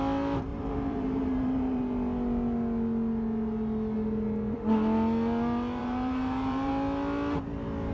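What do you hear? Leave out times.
Lamborghini Gallardo LP570 Superleggera's 5.2-litre V10 through a straight-piped, decatted Larini exhaust, heard from inside the cabin while driving.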